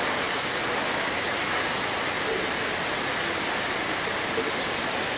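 Steady, even hiss of background noise, with a few faint short ticks about half a second in and near the end.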